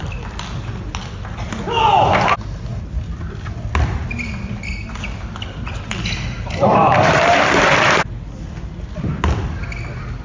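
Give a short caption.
Table tennis rallies: a plastic ball clicking off the bats and the table in short, quick strokes.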